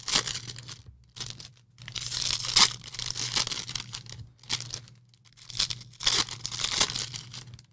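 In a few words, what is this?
card packaging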